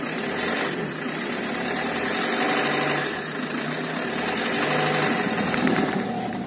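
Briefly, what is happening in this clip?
Car engine idling.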